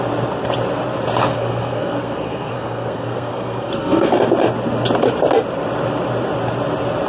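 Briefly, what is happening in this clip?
Plastic dog-treat bag crinkling and rustling as it is handled, in irregular bursts of crackles with pauses between, over a faint steady low hum.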